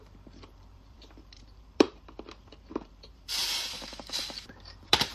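Close-up mouth noises while eating a sweet: a few sharp lip-smack clicks and a short breathy hiss about three and a half seconds in.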